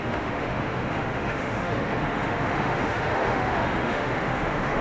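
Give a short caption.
Electric commuter train running past close by: a loud, steady rush of wheel and running noise.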